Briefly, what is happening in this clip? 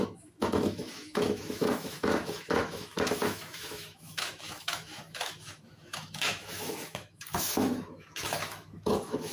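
Tailor's scissors cutting out a blouse sleeve from chalk-marked black material: quick, irregular snips as the blades close again and again.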